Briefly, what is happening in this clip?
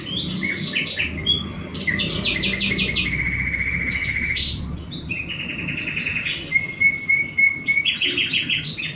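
Several songbirds chirping and singing: quick trills of rapidly repeated notes and short chirps, one after another, over a faint low background hum.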